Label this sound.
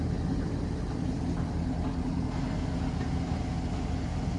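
truck engine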